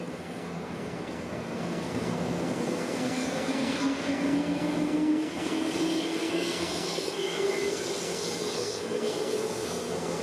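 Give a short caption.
A six-car JR West 201 series electric train passing close by.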